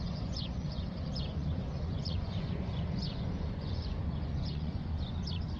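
A small bird calling over and over: short, high chirps that fall in pitch, about one a second. A steady low rumble sits underneath.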